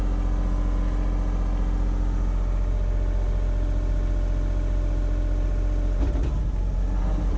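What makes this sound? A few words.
excavator engine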